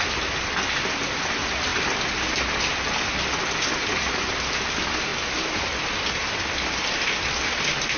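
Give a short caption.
Steady rain falling, an even hiss full of individual drops striking.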